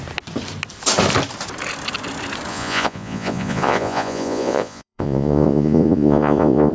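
Knocks and clicks of a Mondia road bicycle being handled and wheeled out over gravel. After a sudden cut about four and a half seconds in, it gives way to the steady rush of wind on the microphone and tyres rolling on asphalt as the bicycle is ridden.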